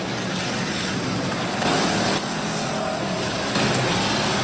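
Engines of several demolition derby cars running hard together: a loud, steady din whose pitch wavers as the drivers rev.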